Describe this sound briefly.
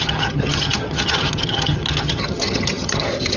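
Steel roller chain clinking and rattling in the hands, with light metal taps and scrapes as the chain end is worked into a steel pipe and moved on a steel bench.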